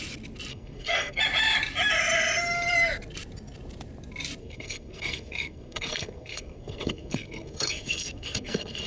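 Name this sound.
rooster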